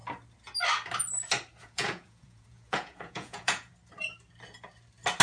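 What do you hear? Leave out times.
Plastic sheets crinkling and rustling on a tortilla press, with a series of sharp clacks and knocks as the press is handled, closed on a ball of dough and opened again.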